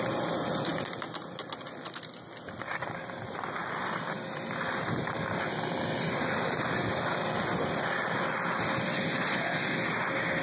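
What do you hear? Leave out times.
Electric blower fan that keeps an inflatable Big Air Bag landing cushion inflated, running steadily with a faint steady hum.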